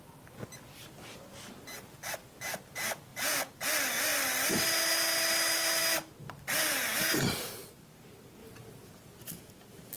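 Cordless drill with a 2.5 mm bit drilling a hole through a plastic clothespin. It gives several short trigger blips, then runs up to full speed for about two and a half seconds, pauses briefly, runs again for about a second, and stops about seven and a half seconds in.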